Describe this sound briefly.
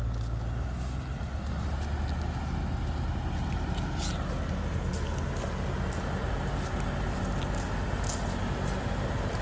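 Scania 143M tractor unit's 14-litre V8 diesel engine running as the truck moves at low speed.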